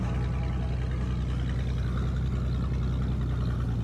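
1957 Chris Craft sea skiff's inboard flathead engine running steadily at cruising speed, with water rushing in the wake behind the hull. The sound fades down near the end.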